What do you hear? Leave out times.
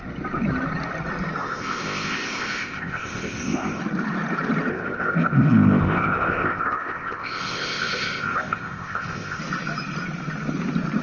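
Scuba divers breathing on regulators, heard underwater.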